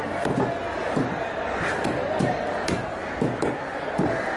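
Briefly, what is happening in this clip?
Heavy cleaver chopping pieces of red grouper on a thick wooden chopping block.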